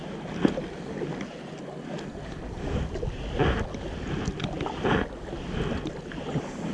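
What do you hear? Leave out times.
A kayak moving through choppy river water: a steady rush of water with frequent irregular splashes against the boat and paddles. Wind rumbles on the microphone now and then.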